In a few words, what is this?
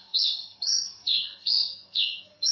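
sunbird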